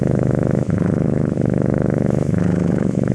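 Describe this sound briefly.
A British Shorthair cat purring steadily while resting, the low rumble swelling and easing in an even rhythm with each breath.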